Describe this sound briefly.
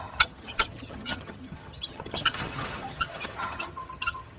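A flock of helmeted guineafowl calling in a pen: many short, sharp calls overlapping throughout.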